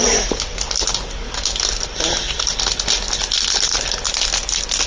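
Pokémon booster pack's crinkly plastic wrapper being handled and torn open: a run of irregular crinkles and crackles.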